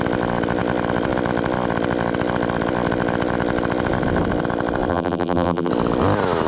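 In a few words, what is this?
chainsaw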